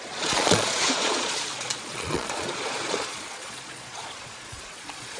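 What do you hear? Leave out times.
A person plunges into a lake: a steady hiss.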